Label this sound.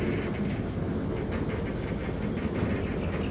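bird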